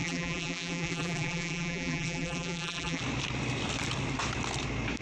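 Plastic-wrapped frozen meat packs crinkling and clicking in scattered bursts as a gloved hand sorts through them, over a steady background hum.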